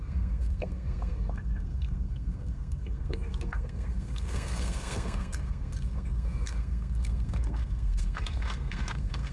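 Close-miked chewing and smacking on rotisserie chicken: scattered wet mouth clicks, a brief hissing stretch about halfway through and a quick cluster of clicks near the end, over a steady low hum.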